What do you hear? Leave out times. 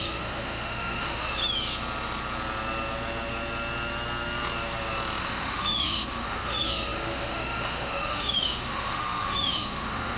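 Small watchmaker's lathe running at moderate speed with a steady, wavering whine.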